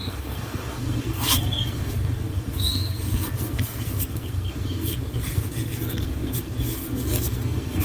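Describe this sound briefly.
Graphite pencil sketching on paper, faint light strokes over a steady low hum, with a few short faint high chirps.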